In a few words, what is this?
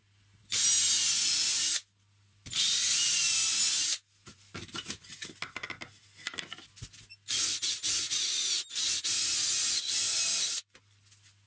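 power tools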